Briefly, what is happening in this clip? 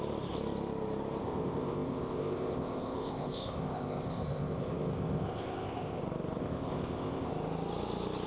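Petrol go-kart engine at racing speed, heard from the driver's seat. Its pitch rises and falls over and over as the kart speeds up and slows.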